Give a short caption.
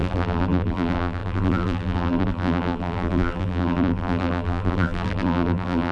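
Wind buffeting the microphone of a camera mounted low on a moving rowing boat, over water rushing along the hull, with frequent short knocks.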